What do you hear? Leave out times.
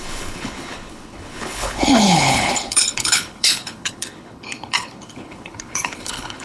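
Cutlery scraping and clinking against china plates during a meal, in quick clusters of clicks.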